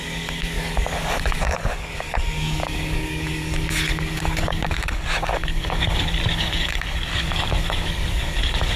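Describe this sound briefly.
A boat motor running steadily under a hiss of water and wind.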